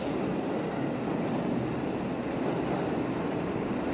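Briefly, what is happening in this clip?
Garbage train of R32 subway cars and an R127 refuse car running through an underground station.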